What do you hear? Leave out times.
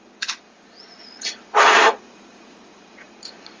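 Soldering wires onto the metal contact plate of a Mr. Christmas merry-go-round base: a scatter of sharp little clicks and short hisses.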